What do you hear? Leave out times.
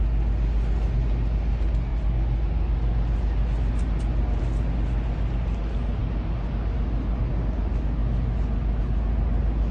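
Cruise ship's engines running as it gets under way: a steady deep rumble with a faint steady hum over it.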